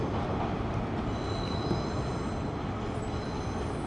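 Hanshin 9300 series electric train running slowly into a station, a steady rumble with a faint high-pitched squeal joining about one and a half seconds in.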